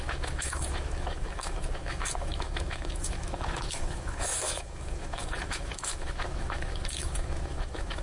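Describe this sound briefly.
Close-miked biting and chewing of crisp pastry tarts: many sharp crunches and crackles of the shell, with wet mouth sounds, over a low steady hum.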